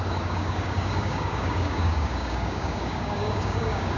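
Scania K420 coach's diesel engine idling steadily, a constant low rumble.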